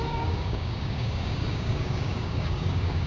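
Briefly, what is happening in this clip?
Busy street traffic with vehicle horns tooting.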